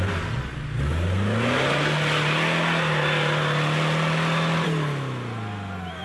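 Off-road 4x4 SUV engine revving hard under load as it claws out of a deep mud rut, pouring smoke. The revs climb about a second in, hold high for several seconds, drop away near the fifth second, then climb again at the end.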